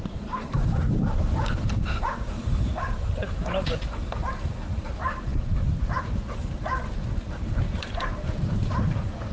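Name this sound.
dog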